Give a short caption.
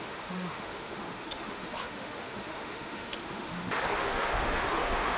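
A rocky stream runs steadily, with a few light taps of a stone pestle in a stone mortar.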